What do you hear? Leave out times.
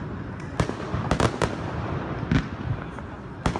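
Fireworks display: aerial shells bursting in loud, irregular bangs, several in quick clusters, over a continuous low rumble.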